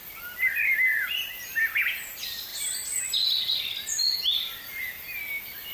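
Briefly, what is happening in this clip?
Wild birds chirping and singing, many short high calls and quick falling notes overlapping without a break.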